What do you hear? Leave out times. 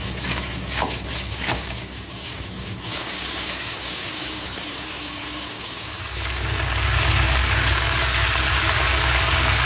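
Pressure cooker letting off steam.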